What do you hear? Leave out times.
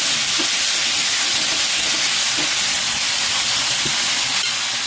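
Sliced luffa sizzling as it sautés in a small nonstick saucepan: a steady frying hiss, with a few light clicks and taps of stirring.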